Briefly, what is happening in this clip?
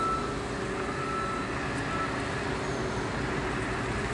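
Asphalt paver's diesel engine running steadily.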